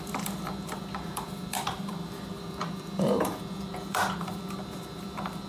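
Scattered small metallic clicks and taps of screws and a hand tool being fitted and turned on a minibike's frame, the sharpest click about three and a half seconds in.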